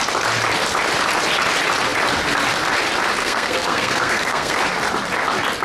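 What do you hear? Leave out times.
Audience applauding.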